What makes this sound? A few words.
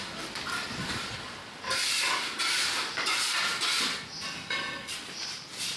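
rubble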